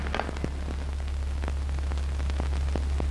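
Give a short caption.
Steady low hum and hiss from an old film soundtrack.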